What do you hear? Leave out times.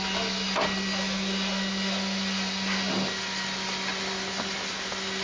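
Solvent parts washer running: a steady pump hum under the hiss of degreaser pouring and splashing into the tub. A few sharp clinks of metal parts break it.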